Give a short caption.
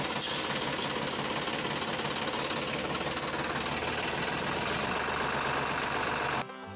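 A sharp click.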